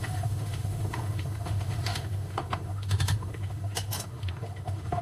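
Canned chopped tomatoes poured into a pan of melted margarine and stirred with a spoon: scattered clicks and scrapes against the pan, over a steady low hum.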